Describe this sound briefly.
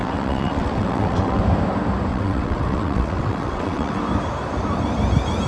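South Western Railway class 444 Siemens Desiro electric multiple unit moving slowly past the platform.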